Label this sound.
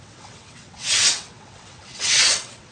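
knife cutting paper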